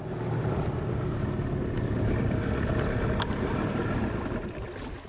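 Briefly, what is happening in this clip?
Boat engine running steadily.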